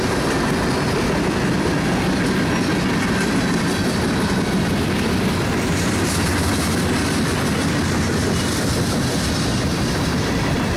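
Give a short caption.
Freight train cars rolling past close by: a steady rumble and rattle of steel wheels on the rails.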